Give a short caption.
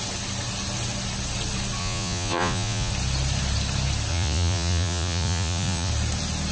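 Sliced chicken sausage frying in hot coconut oil in an aluminium pan: a steady sizzle over a low mechanical hum.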